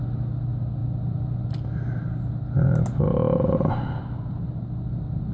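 Steady low hum with a few sharp isolated clicks, and a short, muffled, voice-like sound about two and a half seconds in.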